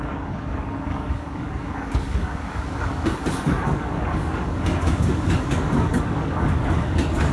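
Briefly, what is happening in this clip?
New York City Subway train of stainless-steel R46 cars running along an open-air platform.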